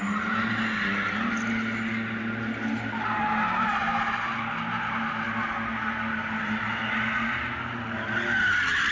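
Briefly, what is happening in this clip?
Toyota Chaser JZX100's straight-six engine revving up and down while drifting, with the tyres squealing almost continuously as the car slides around in circles.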